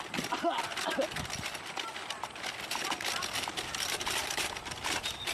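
Manual wheelchair rolling over bumpy grass, its frame and wheels giving irregular clicks, rattles and rustles.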